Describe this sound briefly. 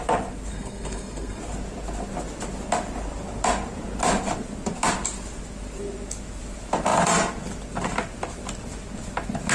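Irregular clicks and light knocks of a small screwdriver and screws working on a laptop's plastic bottom case during reassembly, about fifteen in all with pauses between them.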